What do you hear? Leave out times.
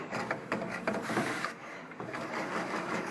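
Automatic double-ended flat ribbon cable crimping machine running: a busy, continuous clatter of sharp mechanical clicks and knocks over a steady machine hum.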